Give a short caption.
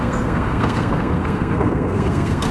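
Steady, loud vehicle noise: a dense rumble of engines and road traffic that carries on without a break.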